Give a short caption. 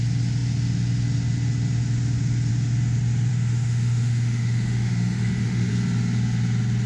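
Tractor diesel engines running steadily as a grain cart's unloading auger feeds corn into a Loftness grain bagger, a deep even hum under a steady rushing noise.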